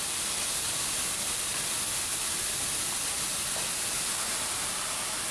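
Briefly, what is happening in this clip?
Chopped vegetables and potato cubes sizzling as they fry in oil in an aluminium pressure cooker, stirred with a spatula.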